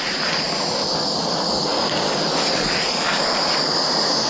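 Handheld gas torch hissing steadily as its flame is passed over freshly poured epoxy to pop surface bubbles, with two faint clicks about two and three seconds in.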